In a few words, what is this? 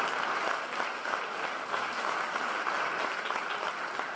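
applause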